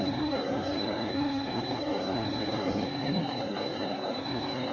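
An endovenous laser unit sounding its steady high beep while the laser fires during the fibre pull-back, over a steady low machine hum.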